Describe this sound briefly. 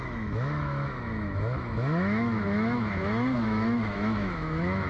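Ski-Doo Freeride 850 Turbo snowmobile's two-stroke engine revving up and down over and over as the sled pushes through deep powder.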